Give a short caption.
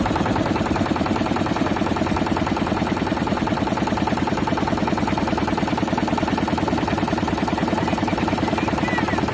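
Motorboat engine running steadily with a fast, even chugging beat.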